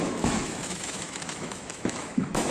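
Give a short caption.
Fireworks going off: a string of sharp, irregular bangs and pops.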